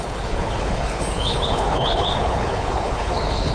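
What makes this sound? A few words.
bird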